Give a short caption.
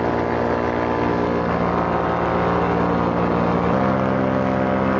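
A Moster 185 two-stroke paramotor engine runs steadily in flight.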